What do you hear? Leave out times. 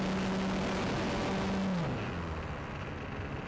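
Hangar 9 Ultra Stick RC plane's motor and propeller running at a steady pitch, heard over heavy wind rush on the wing-mounted camera.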